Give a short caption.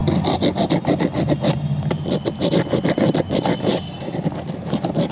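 Emery paper rubbed quickly back and forth over the rusty threaded steel shaft of a Maruti Suzuki wiper linkage pivot, a fast scratchy rasping of many short strokes, sanding off the rust that has seized the washer on the shaft.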